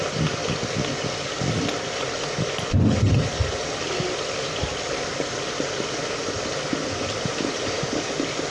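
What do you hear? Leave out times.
Tomato sauce simmering in a saucepan on the stove, a steady low bubbling and crackling.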